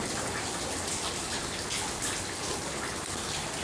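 Steady light drizzle falling, an even patter of rain with scattered individual drops and one sharper tick a little over three seconds in.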